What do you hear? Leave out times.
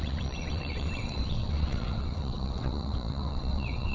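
Birds calling.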